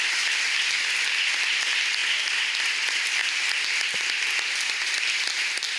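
Audience applause, a dense, steady clapping that starts to die away at the very end.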